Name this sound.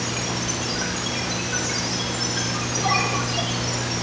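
room tone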